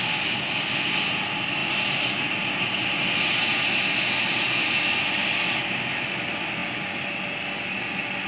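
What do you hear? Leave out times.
Fiat 640 85 hp tractor working under load, driving a straw chopper through wheat stubble: steady engine noise mixed with the high whine of the chopper's spinning drum and blower.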